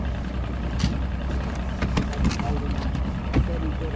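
Boat motor idling with a low, steady hum, while a few sharp knocks and clicks come from gear being handled on the bow deck.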